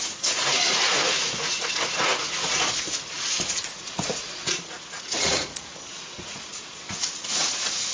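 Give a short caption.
Rustling and scattered knocks and clinks as someone moves about on straw and handles things off camera.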